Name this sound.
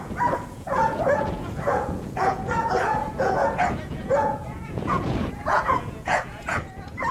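dog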